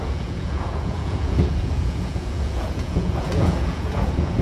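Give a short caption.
Running noise inside a moving Hankyu Kobe Line commuter train car: a steady rumble of wheels on rails with scattered knocks from the track.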